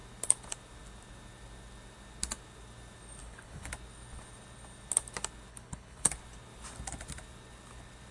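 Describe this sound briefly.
Computer keyboard typing in irregular keystrokes.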